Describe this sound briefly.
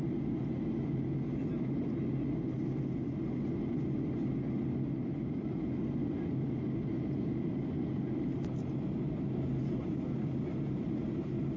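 Airliner cabin noise in flight: a loud, steady drone of the engines and rushing air, with a faint steady high whine above it.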